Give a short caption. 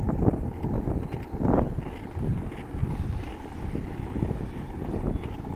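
Ripstick casterboard wheels rolling over pavement in a continuous low rumble that surges and dips, mixed with wind buffeting the microphone as the rider moves.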